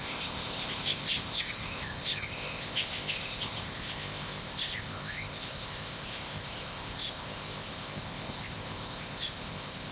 Taomi Ln., Puli Township, Taiwan - Early morning
Early morning, Bird calls
Zoom H2n MS+XY